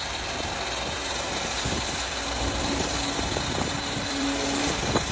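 Liebherr crawler excavator's diesel engine running under load as its hydraulics swing and tilt the bucket, with a steady hum joining in about halfway through.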